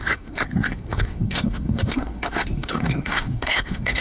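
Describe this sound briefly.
A small metal hand trowel scraping and digging through dry gravelly soil, with stones knocking and clinking against the blade in a fast, irregular run of sharp scrapes and clicks.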